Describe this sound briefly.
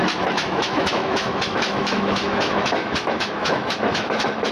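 CP 2000 series electric multiple unit heard from an open window while gathering speed: steady rolling noise with a faint motor whine rising slowly in pitch.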